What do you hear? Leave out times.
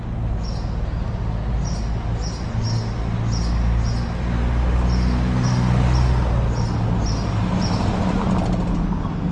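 City street ambience on a cobbled street.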